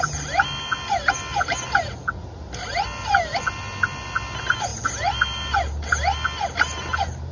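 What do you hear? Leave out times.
Hydraulic pump motor of an RC Volvo A40G articulated dump truck whining up, holding and spinning down in repeated short bursts as the hydraulic steering is worked.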